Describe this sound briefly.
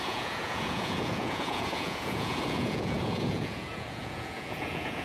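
A JR Freight EF210 electric locomotive passes at speed with a long train of container wagons.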